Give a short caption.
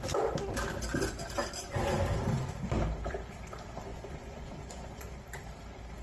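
Plastic meat chopper knocking and scraping in a skillet as ground beef and sausage are broken up while browning, irregular taps throughout.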